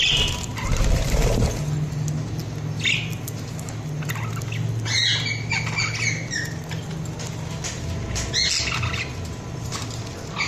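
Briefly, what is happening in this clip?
Budgerigars chirping in several short bursts of quick, repeated high notes.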